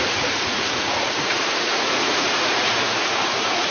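Steady rushing hiss of background noise, with a faint short tick about one and a half seconds in.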